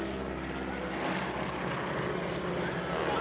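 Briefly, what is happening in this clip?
Two Boeing Stearman biplanes' radial engines droning together in a display pass.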